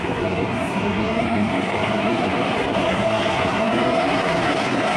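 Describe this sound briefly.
Class 18E electric locomotives approaching on the line: a steady electric hum with several held tones over running noise, growing louder as they near.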